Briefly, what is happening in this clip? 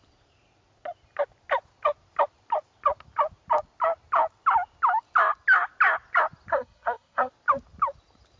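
Wild turkey yelping.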